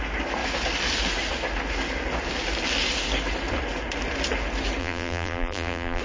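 Dry grass rustling and crackling as it is pulled and cleared by hand, with a couple of sharp snaps about four seconds in.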